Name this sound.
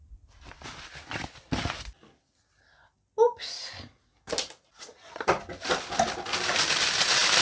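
plastic rustling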